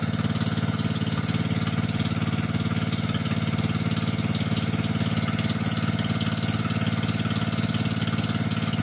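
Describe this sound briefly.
Engine of a motorized outrigger pumpboat running steadily while under way: a loud, even drone that holds the same pitch throughout.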